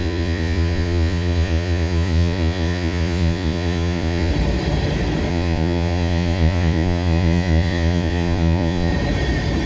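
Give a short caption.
Freight cars of a mixed manifest train rolling past close by: a steady, loud rumble of steel wheels on the rails.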